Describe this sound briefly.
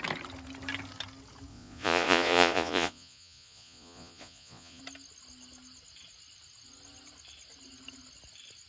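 Cooked snail shells clattering against a wire skimmer and a metal bowl as they are scooped out of the wok and tipped in, in several noisy rattling bursts.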